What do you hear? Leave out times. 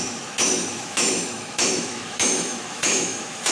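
Hammer blows ringing on steel.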